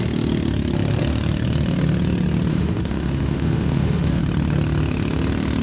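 Several riding lawn mower engines running together, revving up and down as the mowers drive and jostle in a derby.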